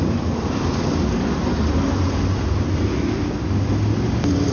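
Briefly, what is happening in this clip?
Sportsman dirt track race car's V8 engine at racing speed, heard from inside the cockpit. It runs loud and steady, its pitch rising and falling again and again as the driver gets on and off the throttle.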